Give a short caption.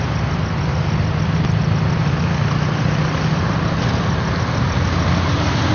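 Road traffic running alongside the tracks.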